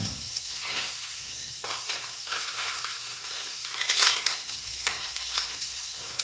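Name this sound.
frying food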